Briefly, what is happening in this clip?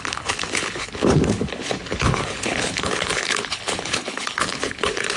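Blocks of gym chalk crushed and crumbled between bare hands: irregular crunches and crumbling, with many short sharp cracks as chunks break apart.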